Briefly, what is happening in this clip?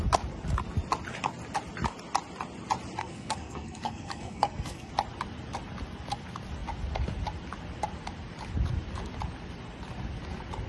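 Hoofbeats of a bay gelding trotting on hard-packed dirt.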